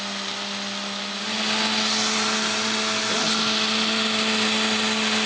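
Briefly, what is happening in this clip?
Countertop blender running, blending cashews with water, lemon, salt and honey into a pudding mixture.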